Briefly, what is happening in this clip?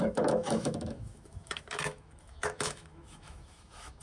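Irregular sharp knocks and cracks mixed with scraping and rustling, a dozen or so strikes spread unevenly with no steady rhythm.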